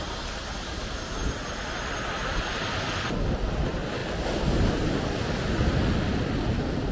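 Mediterranean surf breaking and washing over a pebble beach, with wind buffeting the microphone. The high hiss drops away suddenly about three seconds in.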